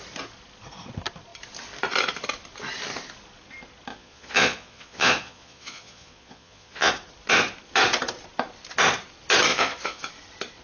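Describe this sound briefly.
Glock 78 field knife's spring-steel blade chopping into a stick of very hard, dried-out wood.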